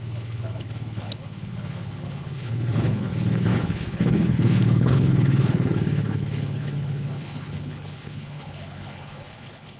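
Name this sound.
motorcycle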